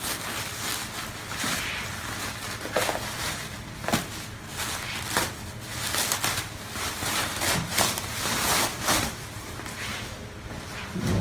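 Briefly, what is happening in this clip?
Plastic wrapping being pulled and crumpled off a machine, crinkling throughout.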